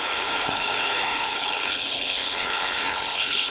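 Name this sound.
horse clippers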